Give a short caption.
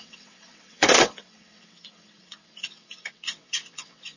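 Metal clicks and knocks of a wrench working the 15 mm bolt that holds the oil-level sensor on a Lifan 6.5 hp engine.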